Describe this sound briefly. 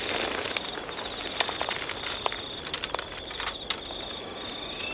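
Outdoor night ambience: a steady, high, pulsing insect chirring, probably crickets.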